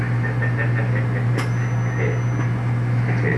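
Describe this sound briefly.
Television sound heard across a small room: faint, indistinct dialogue from the TV's speaker over a steady low hum.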